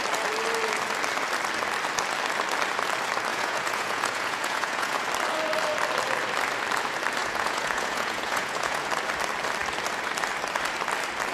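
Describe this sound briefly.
Concert audience applauding steadily, a dense clatter of many hands.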